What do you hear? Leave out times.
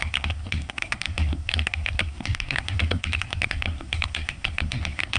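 Fast, continuous typing on a YUNZII B75 gasket-mount mechanical keyboard with LEOBOG Graywood V3 linear switches, a PC plate and ABS double-shot keycaps: a rapid stream of key clacks with a few brief pauses.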